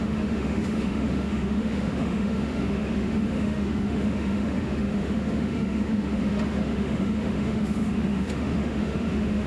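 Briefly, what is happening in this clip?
Steady cabin noise of an Airbus A350-900 taxiing: a low hum and rumble from the engines near idle, with a faint steady high tone.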